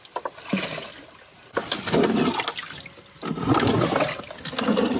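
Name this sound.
pouring water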